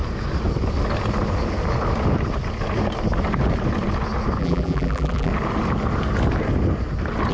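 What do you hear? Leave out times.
Continuous wind rush on the microphone of a Cube Reaction mountain bike riding a dry dirt trail, mixed with tyre noise on the loose ground and the bike rattling over bumps.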